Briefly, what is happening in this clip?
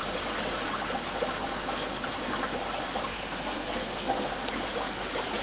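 Steady hiss and low hum of running aquarium equipment, an air pump driving a bubbling sponge filter, with small clicks.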